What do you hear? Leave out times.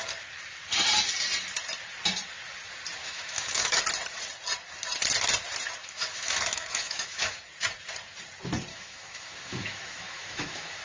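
Dry pancit canton noodles rustling and crackling as they are handled and laid into an electric skillet of simmering sauce.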